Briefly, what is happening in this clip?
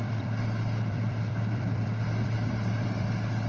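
Case IH 2188 combine harvesting soybeans: its diesel engine and threshing machinery running with a steady drone, growing slowly louder as the combine approaches.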